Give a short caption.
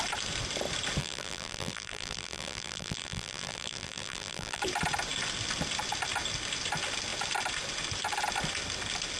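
Underwater sound picked up by a diver's camera in its housing.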